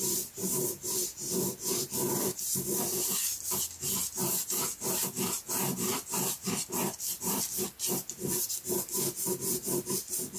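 Ballpoint pen scratching on paper in quick, repeated circular strokes, about three or four a second.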